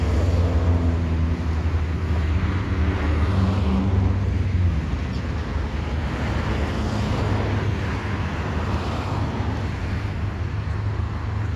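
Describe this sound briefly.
Road traffic: vehicle engines running and passing, with a steady low engine hum underneath.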